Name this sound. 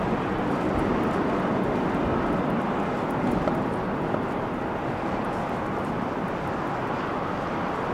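jet engine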